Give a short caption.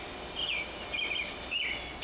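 Small birds chirping and singing in short, quickly repeated phrases, with a few faint clicks in between.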